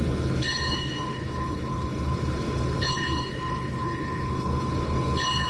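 Station bell struck three times, about two and a half seconds apart, each stroke ringing on until the next, the signal for the stopped express train to depart. A steady low hum from the standing train runs underneath.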